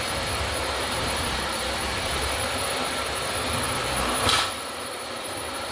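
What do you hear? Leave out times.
2008 Dyson DC25 Animal upright vacuum cleaner running on a vinyl floor, a steady rush with a constant high whine.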